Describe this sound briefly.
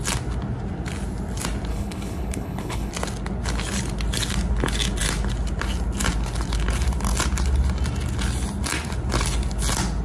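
Handmade paper squishies, glossy tape-covered paper with stuffing, being squeezed and squished in the hands, crinkling with many sharp irregular crackles.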